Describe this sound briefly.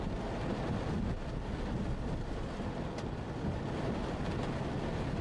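Heavy rain on a car's roof and windshield, heard from inside the moving car.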